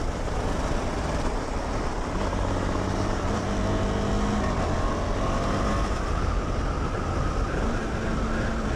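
KTM 390 Adventure's single-cylinder engine running under way, mixed with heavy wind rush on the mic. The engine note climbs and eases a little in the second half.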